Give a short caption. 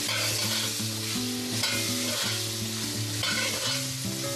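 A metal spatula scrapes and knocks against a cast iron kadai while pumpkin cubes are turned over, frying in ghee with a light sizzle.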